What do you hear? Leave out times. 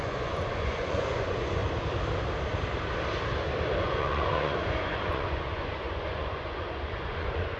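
Jet aircraft engines running as a plane passes.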